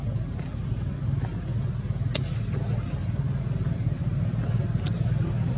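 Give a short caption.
Steady high-pitched insect drone over a low rumble of motor traffic, with a few faint clicks.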